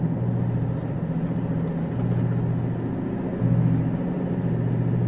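Steady low engine hum, like idling diesel machinery, swelling slightly about two-thirds of the way through.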